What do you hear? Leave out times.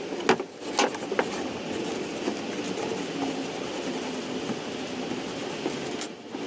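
Rag rubbing and wiping with acetone, with scattered light clicks and knocks from handling a metal tool and a metal acetone can, over a steady background hiss.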